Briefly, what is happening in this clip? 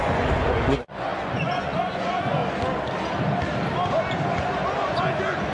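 Arena game sound from a basketball broadcast: crowd murmur with a basketball bouncing on the hardwood and short squeaks from the court.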